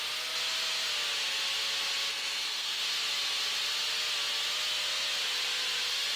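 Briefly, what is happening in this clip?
FPV quadcopter's brushless motors and propellers in flight, heard through its onboard camera: a loud, steady whine in several close pitches that wobble up and down as the throttle changes.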